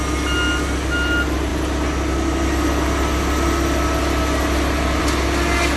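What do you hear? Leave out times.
Heavy logging machine's diesel engine running steadily, with its backup alarm beeping in four separate spells as it reverses. A few short whining sweeps from the machine rise above the engine now and then.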